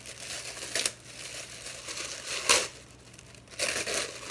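Tissue paper gift wrapping crinkling and rustling as it is handled and pulled apart, in a series of uneven bursts, the loudest about two-thirds of the way through.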